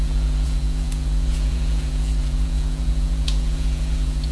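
Steady electrical mains hum with its harmonics, with a few faint light clicks of knitting needles working stitches.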